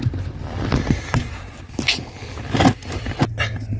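A few short knocks and scrapes of a plastic brake light switch being shoved against its metal mounting bracket at the brake pedal, the switch not yet going in.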